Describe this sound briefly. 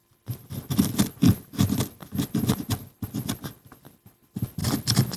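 Wooden stick poking and scraping inside a small plastic sand-art bottle, packing coloured sand down.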